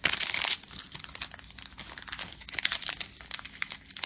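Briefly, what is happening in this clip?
Foil trading-card pack wrapper of a Panini Prizm basketball hobby pack being torn open and crinkled by hand.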